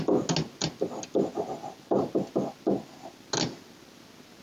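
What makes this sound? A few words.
stylus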